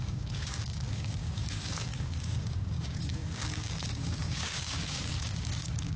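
Dry fallen leaves crackling and rustling underfoot in irregular bursts, loudest about four seconds in.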